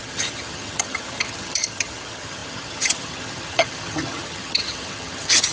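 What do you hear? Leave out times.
Ferro rod struck repeatedly with a scraper over birch-bark and old man's beard tinder.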